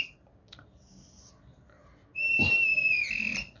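A marker squeaking on a whiteboard as strokes are drawn: a high, steady squeal that stops just after the start, a faint scratch about a second in, then a second squeal lasting about a second and a half near the end.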